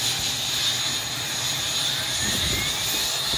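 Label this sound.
helicopter engine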